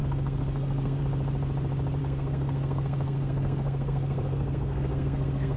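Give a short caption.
Helicopter in flight: a steady drone with a strong low hum from the rotors, holding one pitch throughout.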